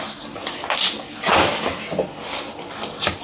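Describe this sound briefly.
Handling noises: a few light knocks and rustles of things being moved about.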